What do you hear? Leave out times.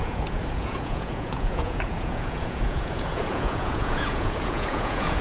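Wind buffeting the microphone over the steady wash of surf on jetty rocks, with a few faint ticks.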